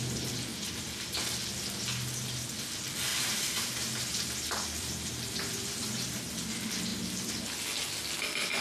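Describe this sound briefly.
Rava-coated Indian oil sardine (mathi) pieces shallow-frying in a little oil in a nonstick pan, sizzling steadily with fine crackling, with a few light clicks scattered through.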